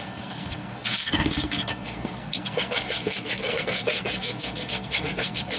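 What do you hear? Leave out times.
Hands working potting mix with perlite and moss inside a glass jar.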